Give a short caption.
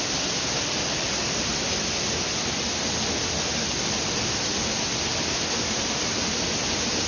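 A waterfall of about 30 m, heard close up from behind the falling water, making a loud, steady, unbroken rush.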